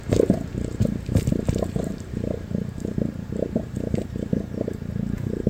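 Domestic cat purring while its chin is rubbed: a low, rapidly pulsing rumble.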